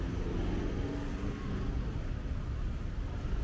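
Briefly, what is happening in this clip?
A motorcycle engine running under a steady low rumble of riding noise.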